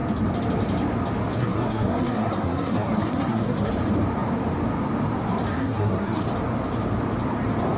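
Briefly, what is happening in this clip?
Moving train running steadily.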